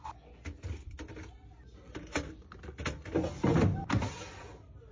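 Frozen battered fish fillets set down in an air fryer's basket with light taps and clicks, then the basket slid into the air fryer and pushed home, the loudest sound, a little before the end.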